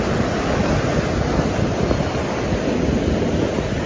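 Sea surf breaking and washing up a sandy beach in a steady rush, with wind rumbling on the microphone.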